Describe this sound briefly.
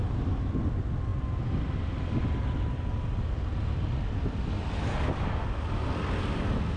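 Steady wind rumble on the microphone and road traffic noise from a moving vehicle among motorbikes and cars, swelling briefly a few times.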